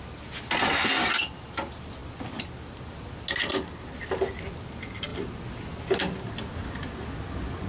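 Metal clicks and rattles of chuck keys being fitted into a wood lathe's four-jaw scroll chuck and turned to loosen its jaws: one longer rattling clatter about a second in, then a few separate clicks.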